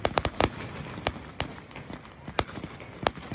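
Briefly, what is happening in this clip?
Fireworks display.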